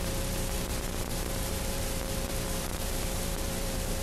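Steady hiss with a faint steady hum and a few faint clicks: background noise from a blank stretch of analog videotape.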